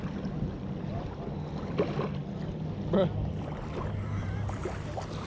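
Steady low drone of a motorboat engine out on the water.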